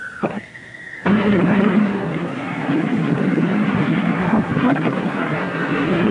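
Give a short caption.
Battle sounds of artillery and gunfire.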